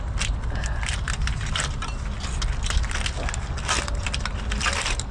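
Irregular crackling and clicking of a plastic-sheathed engine wiring harness being handled and worked into place, busiest about four seconds in, over a steady low rumble.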